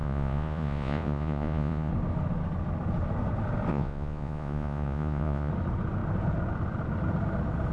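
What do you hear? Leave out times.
Boat engine running steadily with the boat underway.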